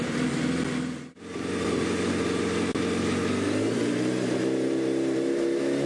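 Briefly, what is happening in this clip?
2008 Suzuki B-King's inline-four running loud through a Two Brothers M2 exhaust with no power tips fitted: idling.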